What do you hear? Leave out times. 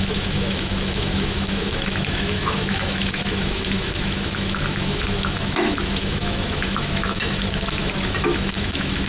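Beef kababs shallow-frying in oil in a pan, a steady sizzle, with scattered clicks and knocks of a metal spoon against the pan as the fried kababs are lifted out.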